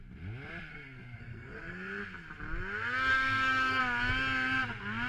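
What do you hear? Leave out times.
2013 Polaris Pro RMK snowmobile's two-stroke engine ridden through deep snow.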